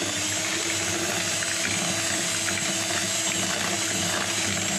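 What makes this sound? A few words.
hand mixer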